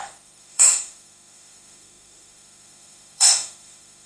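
A spoon clinking against a ceramic plate while knocking off grated apple: three sharp clinks, two within the first second and one about three and a half seconds in.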